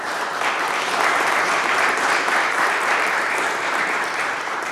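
Audience applauding at the end of a lecture, starting suddenly and keeping up steadily.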